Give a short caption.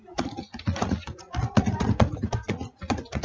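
Typing on a computer keyboard.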